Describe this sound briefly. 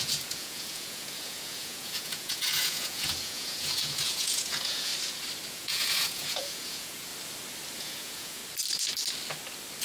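Pins being picked up and pushed into a balsa fuselage side to hold it while the glue dries: scattered small clicks, taps and rustles.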